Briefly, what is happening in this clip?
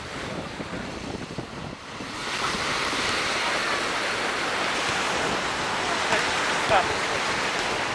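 Wind blowing across the microphone over surf breaking on a sandy beach, a steady rushing noise.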